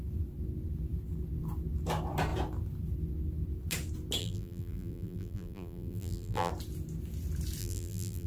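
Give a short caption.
Plastic piping bag crinkling and squelching as thick grey glue is squeezed out of it into a glass dish.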